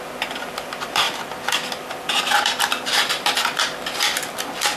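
Handling noise of a Pringles can being worked into a bowl: irregular clicks, scrapes and crinkles as fingers squeeze the bowl's edges in around the can.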